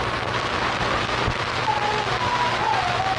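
Steady hiss dotted with faint crackles and clicks over a low hum, the surface noise of an old, worn film soundtrack. A faint wavering high tone drifts in about halfway through.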